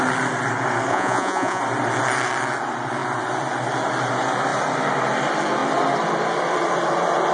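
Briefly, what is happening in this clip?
A pack of stock cars racing on a paved short oval track, many engines running hard together in a steady, loud blend.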